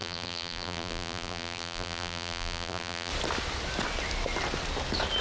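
Footsteps crunching on a gravel path over a steady outdoor hiss. A bird trills briefly at the start and chirps again near the end.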